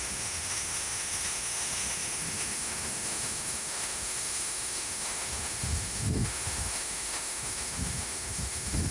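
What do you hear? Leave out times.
Heavy rain pouring down in a violent thunderstorm, a steady dense hiss.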